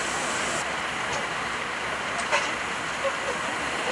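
Steady hissing from the standing C57 1 steam locomotive, with voices faintly in the background and a few light clicks.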